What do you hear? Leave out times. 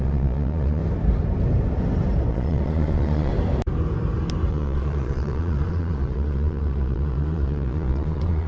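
Steady rumble of a car driving on a motorway, heard from inside the cabin: engine and tyre noise.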